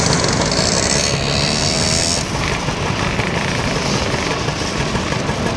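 A procession of vintage two-stroke motor scooters, Lambrettas among them, riding past one after another, several engines running at once at different pitches.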